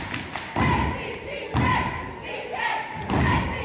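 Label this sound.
cheerleaders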